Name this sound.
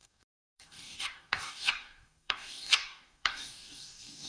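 drawing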